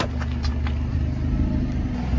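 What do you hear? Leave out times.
A car creeping forward at low speed with its engine running, a tyre rolling over and crushing small plastic and rubbery objects. Sharp cracks and crunches come several times.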